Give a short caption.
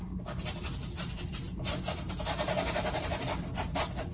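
Bristle paintbrush working acrylic paint: a run of short, scratchy brush strokes.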